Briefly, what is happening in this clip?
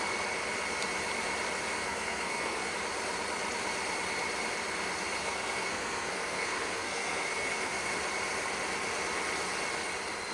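SNCF BB 67400 diesel locomotives, with SEMT Pielstick V16 engines, running as they haul the train slowly past.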